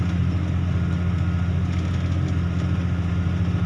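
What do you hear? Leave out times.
Caterpillar 777E haul truck's diesel engine running steadily with a deep drone, heard from inside the cab while the truck is under way.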